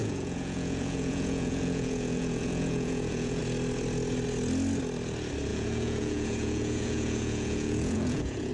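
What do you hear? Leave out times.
ATV engine running steadily under way.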